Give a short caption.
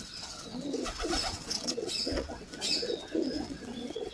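Pigeons cooing over and over in low, rounded calls.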